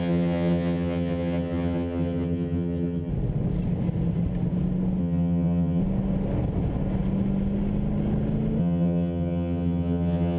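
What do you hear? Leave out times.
BMW E39 M5's S62 V8 at track pace, heard inside the cabin with tyre and wind noise.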